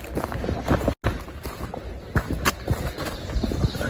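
Footsteps on a dirt forest trail, an uneven series of soft steps with light rustling. The sound cuts out for an instant about a second in.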